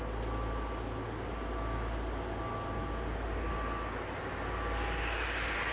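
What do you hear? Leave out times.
An Intercity 125 High Speed Train approaches and runs along the platform.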